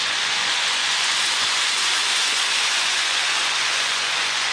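Electric toy train running on its track, a steady hissing whir with a low hum underneath.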